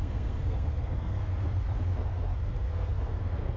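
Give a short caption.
Wind buffeting the microphone of a camera mounted on a racing road bike at speed: a steady, loud low rumble.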